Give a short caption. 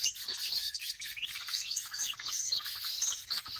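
A dense, unbroken chorus of many small songbirds chirping and trilling at once, high-pitched and overlapping: a bird-lure recording of noisy small birds, mixed with sooty-headed bulbul (kutilang) calls, played to draw wild birds in.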